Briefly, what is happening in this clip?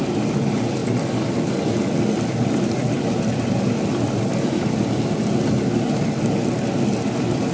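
Tabletop wet grinder running steadily, its granite roller stones churning round the steel drum with an even rumble while rice batter for idli is scooped out by hand.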